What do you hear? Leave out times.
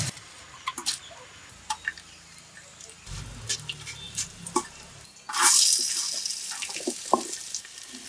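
A few light crackles from cumin seeds in hot coconut oil in a clay pot.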